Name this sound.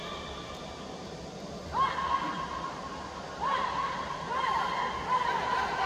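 announcer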